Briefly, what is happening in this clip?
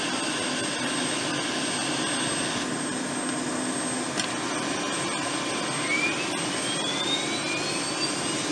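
Turbine engines of a Sikorsky S-70i Black Hawk helicopter running with a steady rushing noise and thin fixed whistles.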